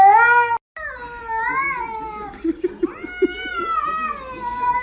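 A grey tabby cat's loud, drawn-out meow, cut off just under a second in. Then a white fold-eared cat meows twice, more softly, the second call long and falling slightly in pitch.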